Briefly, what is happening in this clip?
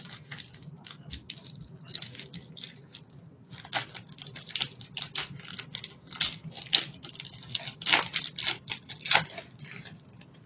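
Foil wrapper of a Panini Select UFC trading-card pack being torn open and crinkled in the hands.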